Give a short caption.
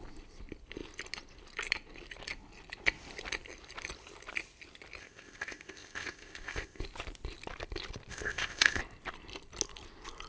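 Close-miked chewing and biting of pizza.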